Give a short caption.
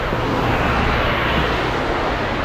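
Steady vehicle noise: a low engine hum under an even, broad rushing noise.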